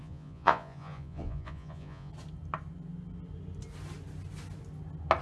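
Wooden spoon stirring a saucy beef stir-fry in a frying pan and knocking against the pan and a plate: a few sharp knocks, the loudest about half a second in and another near the end, with a brief scrape between them.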